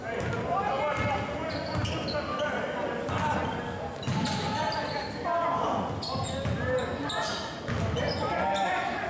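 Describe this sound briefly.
Basketball being dribbled on a hardwood gym floor, short knocks amid continual indistinct talk and calls from spectators in the gym.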